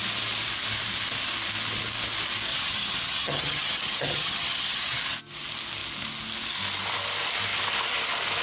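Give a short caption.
Chopped onion and green onion sizzling in a hot nonstick frying pan over medium heat while a silicone spatula stirs them.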